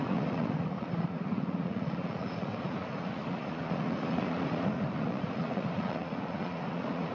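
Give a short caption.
Mi-26 heavy-lift helicopter hovering, its rotor and twin turboshaft engines making a loud, steady, dense rumble.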